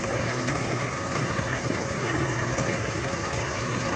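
Rice, peas and stock for matar pulao boiling in an open pot, a steady bubbling and fine crackle: the stock is being boiled down until the rice is nearly dry, before it goes on dum.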